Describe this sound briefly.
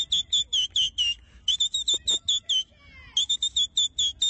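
A man whistling very loud, shrill stadium-fan whistles: rapid runs of short high notes, each dipping slightly in pitch, broken by short pauses between runs.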